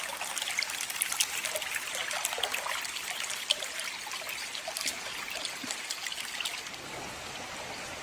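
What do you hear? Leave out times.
Shallow creek water trickling and babbling over rocks, a soft steady rush.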